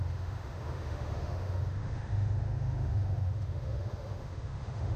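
Motorbike being ridden on a wet road: a steady low engine drone with road and wind noise.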